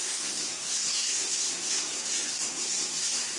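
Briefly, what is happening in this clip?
Plastic stretch film crinkling and rustling in irregular bursts as it is peeled and pulled off a boiled pork loin by hand.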